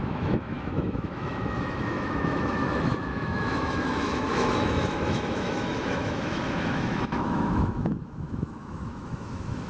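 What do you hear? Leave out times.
Airbus A320-family jet airliner passing low on approach, its engines sounding with a whine that falls in pitch. After a cut comes a stretch of hiss.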